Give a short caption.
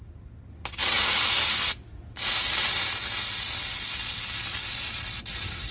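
Stick (shielded metal arc) welding arc on a steel pipe.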